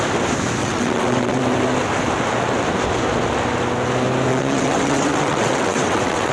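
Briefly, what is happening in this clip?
Heavy wind noise on the microphone of a moving motorcycle, with the motorbike's engine running underneath, its pitch rising several times as it accelerates.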